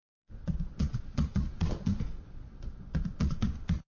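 Computer keyboard typing: a quick, irregular run of keystrokes that starts about half a second in and cuts off abruptly.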